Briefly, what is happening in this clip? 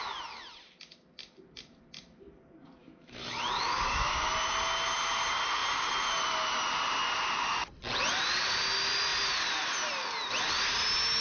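Total TG107136UP 710 W corded impact drill running with no load.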